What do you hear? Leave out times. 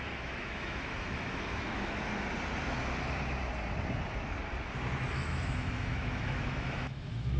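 City street traffic noise: a steady rush of passing cars' tyres and engines.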